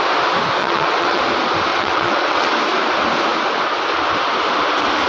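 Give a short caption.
Fast-flowing muddy floodwater rushing along a street.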